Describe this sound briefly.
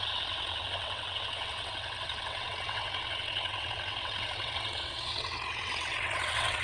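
72 hp John Deere tractor's diesel engine running steadily as it pulls a tined cultivator through the soil, growing louder as it comes closer.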